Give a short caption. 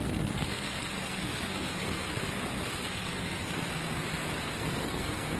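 Race car engine running hard at speed, mixed with heavy wind and road noise on a camera mounted outside the car.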